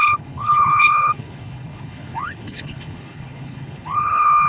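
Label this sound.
macaque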